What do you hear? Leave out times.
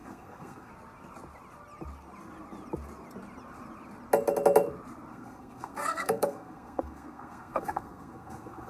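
A large flock of chickens clucking and murmuring steadily.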